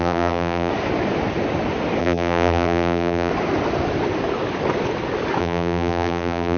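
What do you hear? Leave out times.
Sea surf washing and breaking over rocks.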